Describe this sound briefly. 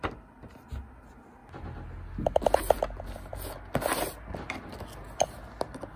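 Handling noise from unboxing a cardboard model box.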